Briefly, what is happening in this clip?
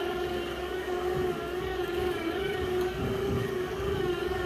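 Harbor Freight electric ATV winch running under heavy load, a steady motor whine that wavers slightly in pitch as it strains, hauling a roughly 1,500-pound log splitter. Under it is an irregular low rumbling.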